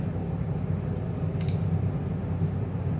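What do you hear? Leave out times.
Steady low hum of a running fan, even and unchanging.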